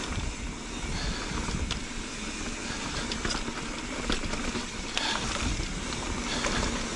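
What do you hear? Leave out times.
Mountain bike being ridden fast down a rough trail: wind noise on the microphone, tyres on dirt and rock, and a steady clatter of small knocks and rattles from the bike.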